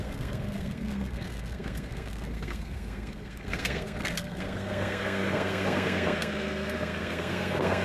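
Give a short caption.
A four-wheel-drive vehicle's engine running steadily under load on a dirt road, heard from inside the cab.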